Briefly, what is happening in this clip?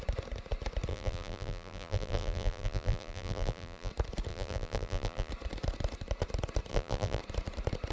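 Fingertips tapping rapidly on a cardboard retail box held close to the microphone: a dense, unbroken run of soft taps, each with a low thud.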